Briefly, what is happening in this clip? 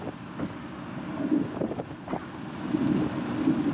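Caterpillar 535D skidder's diesel engine running as the machine drives along pavement, its level rising and falling, with wind on the microphone.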